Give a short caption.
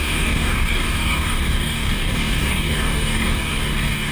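Motorcycle riding at a steady cruise: a Suzuki V-Strom's V-twin engine running under wind rush, picked up by a camera mounted on the bike.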